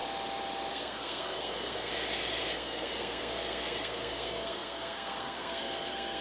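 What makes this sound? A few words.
belt sander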